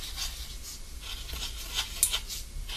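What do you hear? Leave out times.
Pressed eyeshadow being scraped and crumbled out of a plastic palette's pans.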